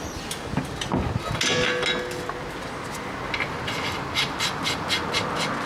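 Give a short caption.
Hand tools working the strut-to-knuckle bolts on a car's front suspension.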